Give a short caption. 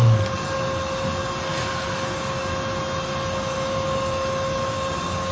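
Car wash machinery running: a steady rush of noise with a constant whine.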